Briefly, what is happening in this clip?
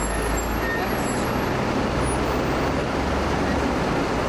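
Steady city street traffic noise, with the low rumble of a bus engine running close by.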